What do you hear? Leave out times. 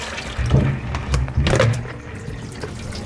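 Tap water running into a plastic bowl of keyboard keycaps being rinsed by hand in a stainless steel sink. Several knocks and clunks of plastic against the sink break in.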